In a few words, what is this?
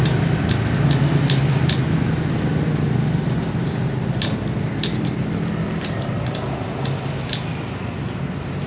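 tyre valve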